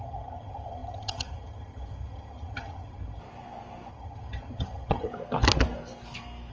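Scattered clicks of a computer mouse and keyboard, a few seconds apart, with a quick cluster of key presses near the end, over a faint steady hum.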